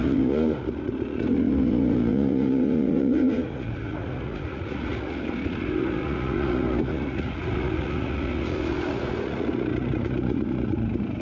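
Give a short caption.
KTM dirt bike engine revving up and down as the throttle is worked over rough trail, with several short bursts of hard revs.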